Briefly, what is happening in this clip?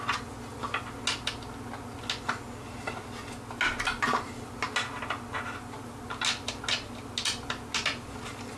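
Irregular sharp clicks and light taps in small clusters, from metal bolts and the small supplied assembly tool being worked into a wooden table's legs and frame by hand.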